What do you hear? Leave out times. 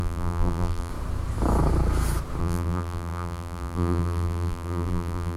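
Domestic cat purring, a faint low rumble that swells and fades in slow waves with its breaths.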